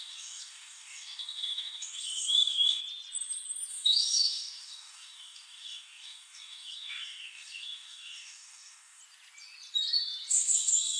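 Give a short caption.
Songbirds singing.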